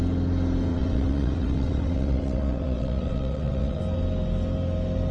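Utility vehicle with a front-mounted snowblower running steadily as it throws snow, heard from inside the cab: an even engine drone.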